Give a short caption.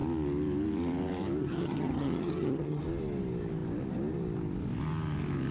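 1996 Honda XR100R's air-cooled four-stroke single engine being raced, heard from on board, its pitch rising and falling again and again as the throttle is opened and closed through corners and over jumps.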